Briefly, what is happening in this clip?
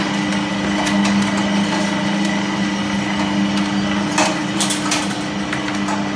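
Electric motor and worm-gear reducer of a coffee-bean roasting machine running with a steady hum while driving the roasting drum by chain. Scattered clicks and knocks sound over it.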